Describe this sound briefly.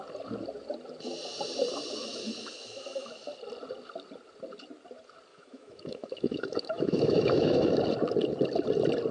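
Scuba diver breathing through a regulator underwater.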